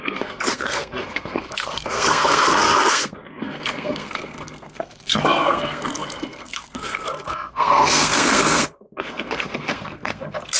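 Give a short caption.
Close-miked eating of instant ramyeon noodles: continuous wet chewing.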